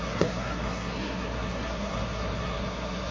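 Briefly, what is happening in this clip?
A steady hum made of several steady tones, as from a fan or mains-powered appliance, running throughout.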